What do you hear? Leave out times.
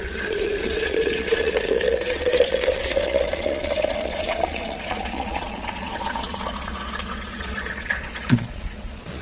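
Water running into a container.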